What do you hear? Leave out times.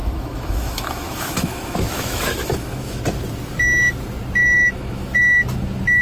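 Subaru Forester's EJ20 engine idling, heard inside the cabin, with a few light clicks.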